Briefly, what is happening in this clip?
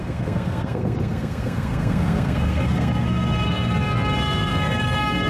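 Harley-Davidson V-twin motorcycles passing one after another at parade pace, their engines running with uneven pops.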